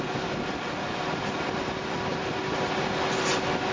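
DR V 75 diesel-electric locomotive under way, heard from its open cab window: a steady running noise of engine, wheels and wind with a held humming tone. A brief high hiss comes about three and a half seconds in.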